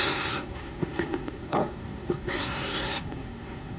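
Pencil writing on paper: two short bouts of scratching, each about half a second, with a light tap in between.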